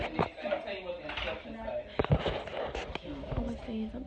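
A series of clattering knocks and clicks, the loudest a sharp knock a little over two seconds in, over faint background talk.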